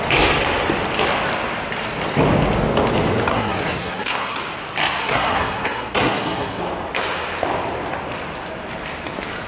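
Ice hockey pucks and sticks: a string of sharp cracks and thuds as pucks are shot and strike the boards, the goalie and the ice, over a steady hiss of skates and rink noise.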